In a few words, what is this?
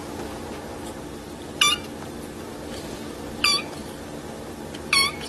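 cat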